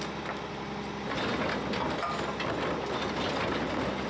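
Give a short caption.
Mack MR McNeilus rear loader garbage truck.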